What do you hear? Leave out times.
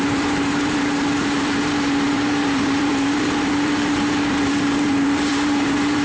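Asphalt paving machinery at work: a wheeled asphalt feeder (material transfer vehicle) and paver with their diesel engines running steadily. The noise is loud and continuous, with a constant droning hum.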